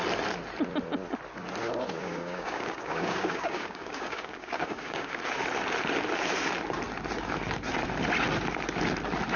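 Rottweiler puppies at play: a few sharp yips a little over half a second in and low play-growling, then scuffling and rustling of the nylon play tunnel as they wrestle on it.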